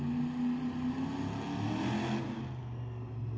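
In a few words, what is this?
monster truck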